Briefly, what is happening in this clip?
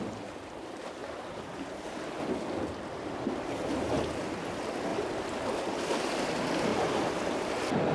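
River rapids.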